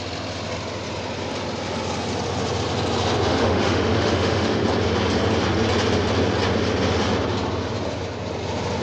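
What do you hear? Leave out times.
Engine of a Timberwolf tracked wood chipper running steadily with a low hum.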